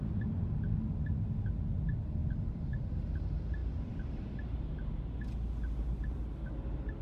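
A car's turn-signal indicator ticking in the cabin, an even tick-tock of about two and a half clicks a second, over the low rumble of the engine and road. A single sharp click comes about five and a half seconds in.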